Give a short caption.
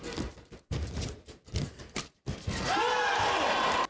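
A fast badminton rally in a large hall: a quick irregular string of sharp racket-on-shuttlecock hits and court footwork.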